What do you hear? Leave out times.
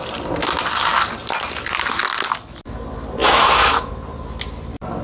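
Plastic objects cracking and crunching under a slowly rolling car tyre, in several separate bursts of dense crackling.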